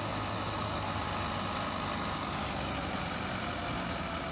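Massey Ferguson 385 tractor's four-cylinder diesel engine running steadily under load while driving a wheat thresher, whose running blends in with the engine.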